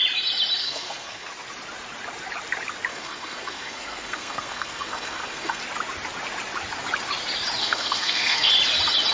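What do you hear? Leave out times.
Penguins calling from an iceberg over a steady wash of sea water and wind.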